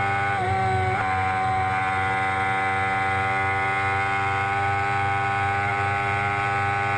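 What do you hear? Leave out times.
Silver Car S2 race car's engine, heard from inside the cockpit.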